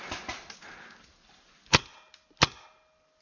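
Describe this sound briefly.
Rustling of leaves and brush underfoot.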